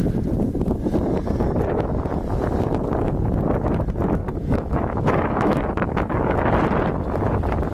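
Wind rushing over the microphone of a camera riding on a moving bicycle, with steady low rumble and many small knocks and rattles from the bike rolling over the path.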